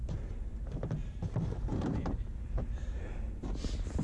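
Boots knocking and scuffing on a snow-covered pickup truck bed and tailgate, a handful of irregular thumps with rustling between them.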